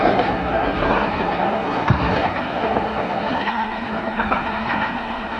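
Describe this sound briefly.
Electric passenger train passing fast close by: a loud rush as the locomotive goes past.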